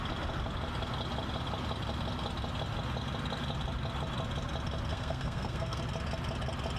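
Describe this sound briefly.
Classic pickup truck's engine running at low speed as the truck rolls slowly by, steady throughout.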